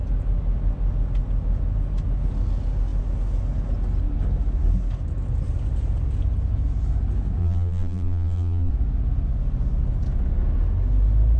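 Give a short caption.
MAN TGX 470 truck's straight-six diesel running under way, heard from inside the cab as a low, steady drone.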